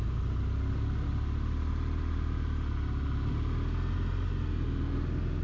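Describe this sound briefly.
Motorcycle engine running under way with wind rushing past, heard from the rider's seat.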